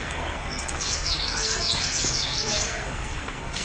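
A small bird singing a quick run of high notes that slide down and up, starting about a second in and lasting about two seconds, over faint outdoor background noise.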